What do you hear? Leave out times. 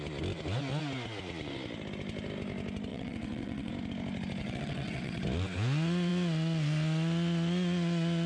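Two-stroke chainsaw, a Stihl: a few clicks.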